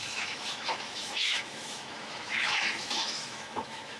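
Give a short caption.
A wooden baker's peel and baked flatbread scraping and sliding over wood, an irregular series of short rubbing strokes.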